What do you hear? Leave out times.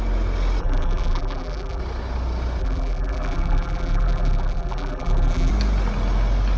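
Low, uneven rumble of wind buffeting the microphone of a camera on a moving bicycle, over tyre and road noise.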